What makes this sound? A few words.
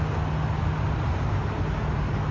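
jet engine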